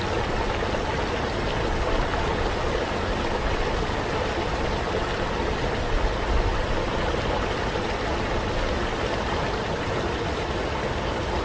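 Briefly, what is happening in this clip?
Running water, a steady even rushing.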